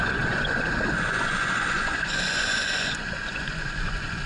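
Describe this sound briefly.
Underwater sound of a scuba diver's regulator breathing, heard through the camera housing.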